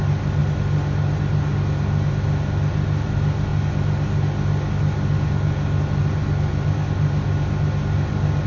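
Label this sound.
rumble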